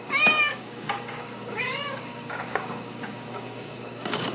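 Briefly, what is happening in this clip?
A Ragdoll cat meowing.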